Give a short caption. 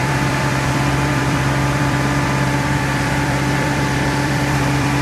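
Telescopic forklift (telehandler) engine running at a steady speed, an even, unchanging hum.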